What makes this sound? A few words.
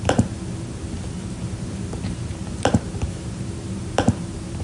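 screen tap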